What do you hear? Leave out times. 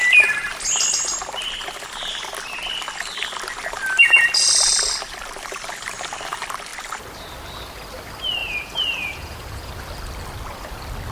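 Wild birds chirping and calling at intervals over a steady outdoor hiss.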